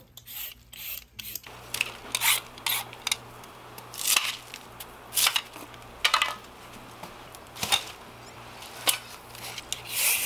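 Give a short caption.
Restaurant kitchen work.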